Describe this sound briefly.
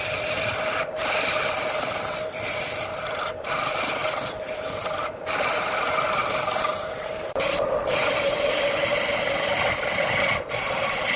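A turning tool cutting into a spinning wooden blank on a lathe: a continuous scraping hiss of shavings peeling off, broken by brief pauses.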